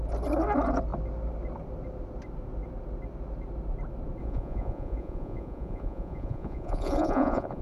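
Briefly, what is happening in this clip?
Inside a car on a wet road: steady low road and engine rumble.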